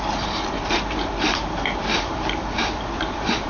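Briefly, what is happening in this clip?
A person chewing a digestive biscuit spread with blue cheese, close up.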